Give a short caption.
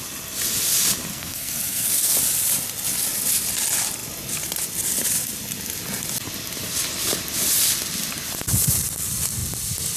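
Campfire crackling with scattered sharp pops, and pork fat (salo) sizzling as it roasts over the flames.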